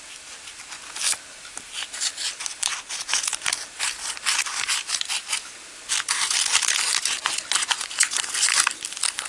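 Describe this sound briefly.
Small scissors snipping through clear book-covering plastic glued over card, with the plastic sheet crinkling as it is handled.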